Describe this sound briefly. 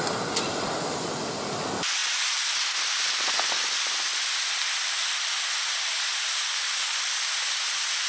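Small gas canister camp stove burner hissing steadily under a pot of water heating to the boil.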